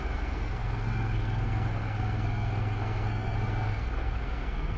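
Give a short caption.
Moto Guzzi V7 Stone's 853 cc air-cooled V-twin running steadily under a riding motorcycle. The engine note steps down and back up in pitch a few times.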